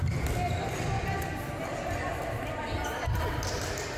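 Badminton players' footfalls on a sports-hall court floor, with two low thumps, one about a quarter second in and one about three seconds later. Faint racket-on-shuttlecock clicks and distant voices echo in the hall.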